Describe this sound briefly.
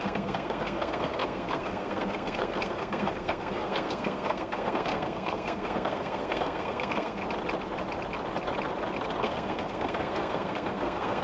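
Heavy rain beating on window glass: a steady hiss thick with the small ticks of individual drops striking the pane.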